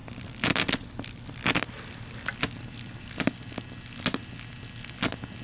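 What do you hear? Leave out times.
Molten rock salt pit carrying heavy electric current (250 volts, about 80 amps).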